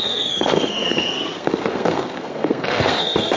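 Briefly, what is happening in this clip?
131-shot firework cake firing: a rapid run of sharp cracks and bangs from the shots and bursting stars.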